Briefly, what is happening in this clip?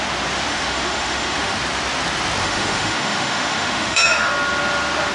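Steady rushing of a fast white-water river.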